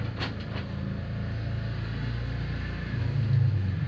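Paper answer sheets being handled on a desk, with two short rustles about half a second in, over a steady low rumble that swells near the end.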